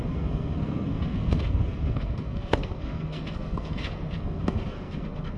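Wind buffeting the microphone in a steady low rumble, with tennis balls struck by rackets a handful of times during a rally, the sharpest hit about two and a half seconds in.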